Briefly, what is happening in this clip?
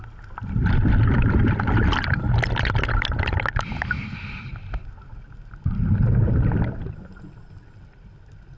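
Scuba diver breathing through a regulator, picked up underwater.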